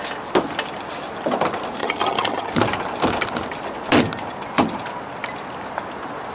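Irregular knocks, bumps and clicks from a crew member's boots and knees on the hull and deck of a Cape Cod Mercury sailboat as they clamber onto the foredeck. The loudest thump comes about three and a half seconds in, then the boat settles to a steady low hiss.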